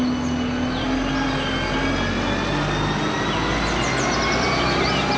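A single-deck city bus's engine running as the bus turns and pulls away, a faint whine rising gradually over the low engine rumble, among street traffic.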